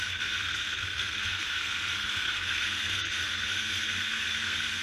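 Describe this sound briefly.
Steady rush of wind and road noise on a motorcycle-mounted camera at road speed, with a Suzuki GSX-R sport bike's engine running underneath.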